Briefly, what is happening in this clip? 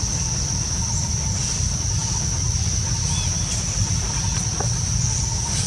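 Steady high-pitched insect drone in forest, with a few brief high chirping calls scattered through it over a low background rumble.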